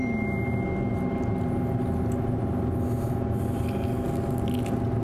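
Kitchen extractor hood fan running with a steady, unchanging hum.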